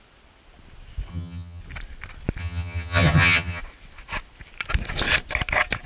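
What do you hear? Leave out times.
Rustling, knocks and scrapes of hands and gear handling a freshly landed lake trout on the ice.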